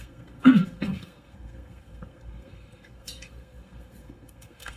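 A person coughs twice in quick succession about a second in. Light clinks and taps of metal bicycle parts being handled follow, with a few sharper clinks near the end.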